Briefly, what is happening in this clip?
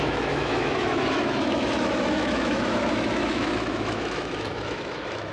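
Westland Lysander aircraft in flight, their Bristol Mercury nine-cylinder radial engines droning steadily.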